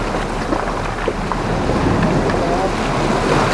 Ulleung-eup foreshore - Ulleung-do foreshore
at the edge of an ancient volcano that rises sharply from the East Sea